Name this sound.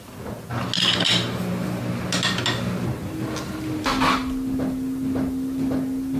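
metal parts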